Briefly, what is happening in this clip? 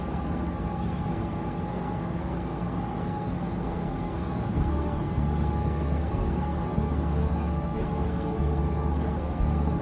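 Rubasse near-infrared drum coffee roaster running empty while it preheats and holds at its charge temperature: a steady mechanical hum with a constant hiss of air.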